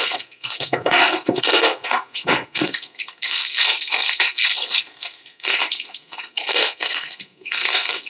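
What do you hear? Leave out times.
Hockey card pack wrappers being torn open and crinkled by hand, in irregular bursts of crackling.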